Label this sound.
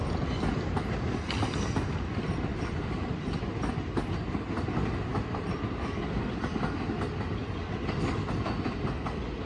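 train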